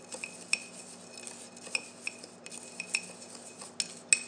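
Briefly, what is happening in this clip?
Chopsticks clinking and scraping against the inside of a glass jar while sugar is mixed into shredded daikon and carrot for pickles. Many light ticks leave the glass briefly ringing.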